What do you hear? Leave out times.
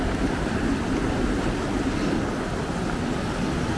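Wind buffeting the microphone.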